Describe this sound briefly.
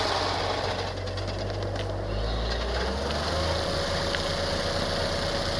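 Bobcat skid-steer loader running with an Agromelca VM1 front-mounted olive harvester.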